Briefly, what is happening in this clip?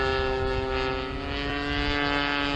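OS 160 FX two-stroke glow engine of a Seagull Edge 540 radio-controlled model plane in flight, a steady propeller drone that swells and shifts in pitch as the plane manoeuvres.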